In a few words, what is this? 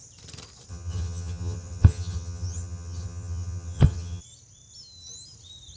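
insects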